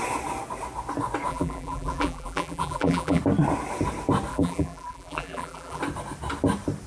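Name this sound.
charcoal drawing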